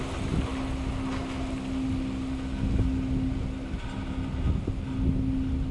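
Gondola cabin riding along its haul cable: a steady low rumble with a constant hum and faint ticks, and one sharp click near the end.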